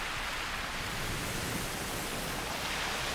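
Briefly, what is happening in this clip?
Ocean waves breaking.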